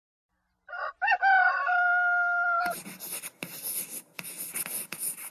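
A rooster crows: two short notes, then one long held note. It is followed by about three seconds of rough rustling noise with short breaks.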